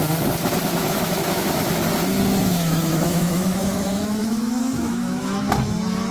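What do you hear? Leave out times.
Naturally aspirated drag-racing car engines idling and being blipped, the pitch stepping up and down.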